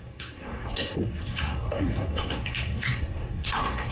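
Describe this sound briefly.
Close-up eating sounds: two people chewing and smacking on stir-fried chicken, with many short, irregular clicks and smacks.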